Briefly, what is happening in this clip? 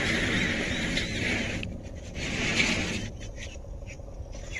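Bursts of rustling noise outdoors.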